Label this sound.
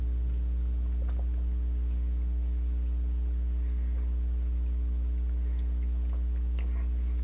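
electrical hum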